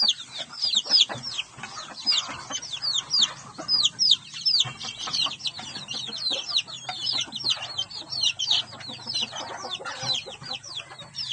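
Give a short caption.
Young chickens peeping in a rapid stream of high, quick, falling chirps, mixed with clucking.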